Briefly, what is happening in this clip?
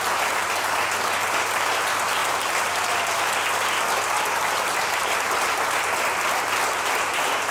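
Audience applauding.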